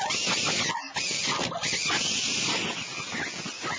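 Loud, raspy, distorted human laughter or snorting right up against the microphone, with brief breaks about a second in.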